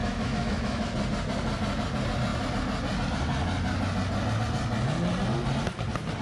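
Car engines running loudly, with one revving up in a rising pitch about four and a half seconds in; the sound cuts out briefly near the end.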